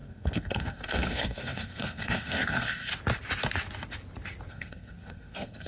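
A printed paper cover sleeve rustling and sliding against a plastic Blu-ray keep case as it is handled, with scattered soft clicks and taps and one sharper click about two seconds in. It goes quieter in the last couple of seconds.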